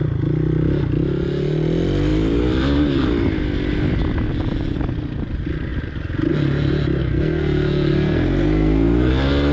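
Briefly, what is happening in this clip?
Dirt bike engine revving up and dropping back over and over as the rider works the throttle through the course, heard up close, with some clatter mixed in.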